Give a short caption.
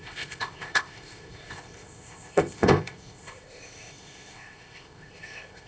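Hand tools and small metal parts clicking and clinking irregularly against the carburetor and throttle linkage of a 1974 Briggs & Stratton 3HP engine as it is taken apart.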